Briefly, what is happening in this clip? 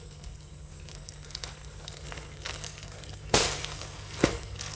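Uninflated foil balloons rustling and crinkling as hands sort through a stack of them, with a few sharper crackles.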